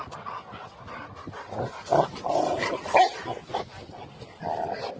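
Rottweilers making short, irregular vocal sounds, loudest about two and three seconds in and again near the end.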